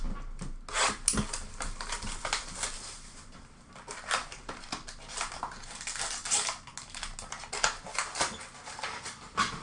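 Plastic wrapping being torn and crinkled off a sealed box of 2023-24 Upper Deck SPx hockey cards as it is opened: a run of irregular crackles and rustles.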